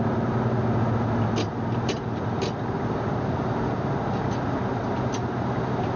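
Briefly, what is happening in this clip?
Steady cockpit noise of an MD-80 airliner in the climb after takeoff: rushing airflow and the drone of its rear-mounted engines.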